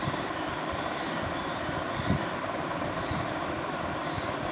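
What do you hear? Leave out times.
Steady background noise, a hiss over a low rumble, with a few soft low thumps.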